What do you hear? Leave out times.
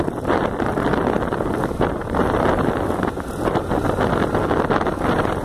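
Motorcycle running along at riding speed, its engine mostly covered by heavy wind buffeting on the microphone.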